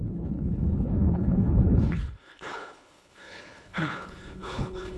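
A low rumbling drone swells and cuts off abruptly about two seconds in. About four seconds in a man gives a sudden sharp gasp and breathes hard as he wakes in the dark.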